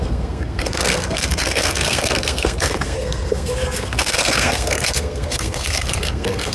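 Plastic snack wrappers crinkling and rustling as monkeys grab packets out of a cardboard box, starting about half a second in and loudest about four seconds in.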